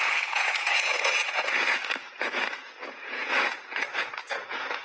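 Crunching and chewing of a big mouthful of shaved ice coated in milk powder, picked up close by a lapel microphone. The crunching is dense and continuous for about two seconds, then comes in separate crunches.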